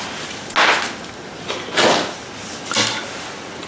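Handling knocks on the homemade compressor rig as hands set things down and take hold of its fittings. There is a sharp knock less than a second in, a short rustle around two seconds, and a second, lighter knock about three seconds in.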